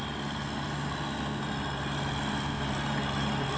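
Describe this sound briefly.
Kubota tractor's diesel engine running under load as it pulls a trailer, growing steadily louder as it approaches and passes close.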